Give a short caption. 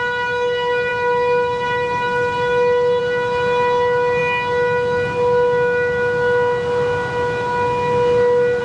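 Model 508 rotating outdoor warning siren sounding its steady wail test signal on one held pitch, growing louder and fainter as the rotating head sweeps past.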